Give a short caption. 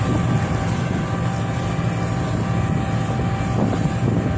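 Laverda M304 LS combine harvester running under load while harvesting: a steady machine drone with several steady whining tones, easing slightly as the machine moves away.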